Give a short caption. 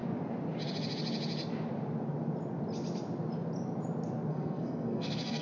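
Steady hum of road traffic, with a bird calling over it.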